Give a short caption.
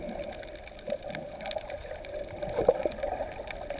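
Muffled underwater sound picked up by a GoPro camera held under the water: sloshing and gurgling water movement that swells and fades, with scattered faint clicks.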